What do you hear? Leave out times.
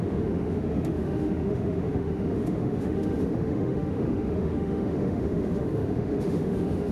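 Airbus A320 cabin noise in flight: steady engine and airflow noise heard from a window seat beside the wing-mounted engine, with a constant hum running through it, as the airliner descends on its approach.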